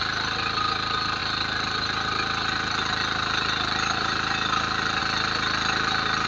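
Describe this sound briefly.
Small engine of a walk-behind mini power tiller running steadily as its rotating tines churn the soil between crop rows.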